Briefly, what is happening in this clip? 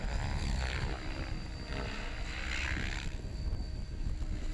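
Compass 7HV, an electric 700-size radio-controlled helicopter, in flight. Its rotor blades chop steadily under a high motor and gear whine, and the sound repeatedly swells and shifts in pitch as it passes back and forth.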